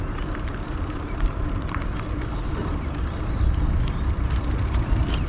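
Wind buffeting the microphone with road noise from a bicycle in motion: a fluttering low rumble, swelling a little about three and a half seconds in, with a few faint ticks.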